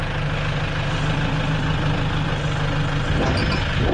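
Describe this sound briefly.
Nissan SUV's engine idling steadily.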